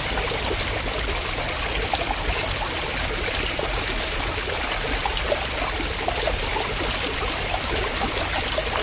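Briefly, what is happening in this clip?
Steady trickle of running water.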